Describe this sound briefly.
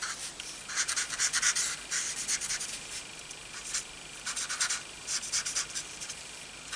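Stampin' Blends alcohol marker scribbling on card stock, laying in shading: faint, quick scratchy strokes in irregular bursts with short pauses between.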